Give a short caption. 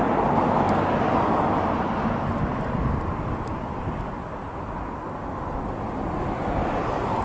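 Outdoor ambient noise: a steady rushing that swells and fades slowly.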